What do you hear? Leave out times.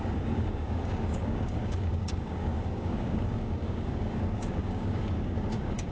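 Mitsubishi SUV driving on a gravel track, heard from inside the cabin: a steady low rumble of engine and tyres, with scattered sharp clicks and rattles.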